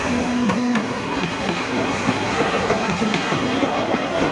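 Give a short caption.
JR East 115 series electric multiple unit pulling out, its traction motors whining in a slowly rising pitch as it gathers speed, over the rumble of its wheels on the rails.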